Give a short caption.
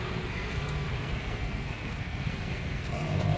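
Microwave oven.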